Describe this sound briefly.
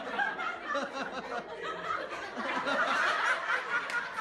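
A crowd of voices chattering and laughing, several people at once with no single speaker standing out.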